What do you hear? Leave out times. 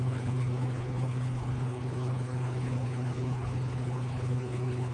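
Steady low machine hum with a few fainter higher tones over a light hiss, unchanging throughout.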